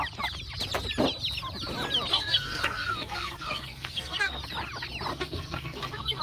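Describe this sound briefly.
A flock of hens and chicks clucking and peeping busily while they feed, a steady chatter of many short calls.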